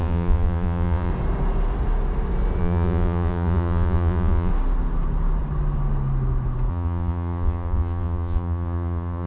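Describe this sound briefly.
A car's engine heard onboard at track speed, with wind and road noise.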